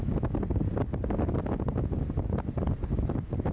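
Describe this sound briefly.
Wind buffeting the camera microphone: a constant low rush with rapid, irregular flutter.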